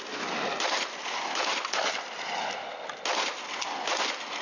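Gunfire from a handgun and an M4-style rifle: roughly eight single shots, irregularly spaced half a second to a second apart, each trailing off in a long echo.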